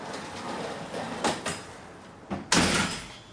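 An apartment front door shutting with a loud thud about three-quarters of the way in, after a few light knocks.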